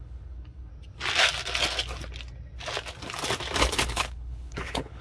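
Packaging rustling and crinkling as hands rummage through the kit's box, in two loud stretches of about a second and a half each after a quiet first second, with a few lighter rustles near the end.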